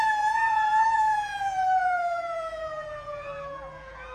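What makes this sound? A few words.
siren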